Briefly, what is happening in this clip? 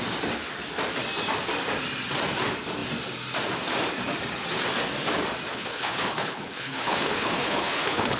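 Several radio-controlled derby cars driving and ramming each other on a plywood floor: their motors, wheels rolling on the boards and plastic bodies knocking together make one constant noise, broken by many short impacts.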